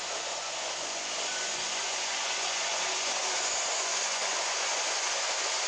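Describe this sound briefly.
Model electric train (Trix locomotive hauling LSM ICR coaches) running on metal track: a steady whirring hiss of motor and wheels that swells and eases as the train goes round.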